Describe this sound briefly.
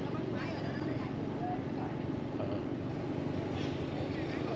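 Motorbike riding through city traffic: a steady run of engine, road and wind noise, with other scooters passing close by.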